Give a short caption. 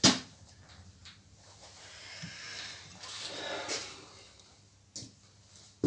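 A few short knocks and clicks from a sheet-metal fuel tank and its bracket being handled on a steel workbench.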